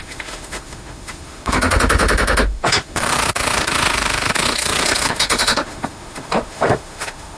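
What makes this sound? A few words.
hammer and chisel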